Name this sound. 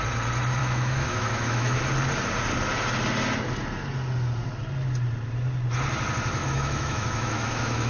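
truck engine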